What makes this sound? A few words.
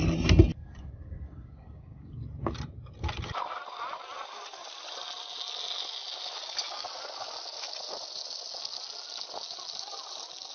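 metal bars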